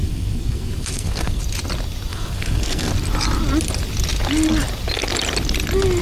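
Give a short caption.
Heavy metal chain clinking and rattling in scattered small clicks, with a few short grunts over a low steady rumble.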